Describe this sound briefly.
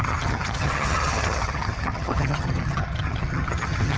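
Mountain bike descending a dirt trail at speed: wind rushing over the camera microphone, with tyres on dirt and the bike knocking and rattling over bumps.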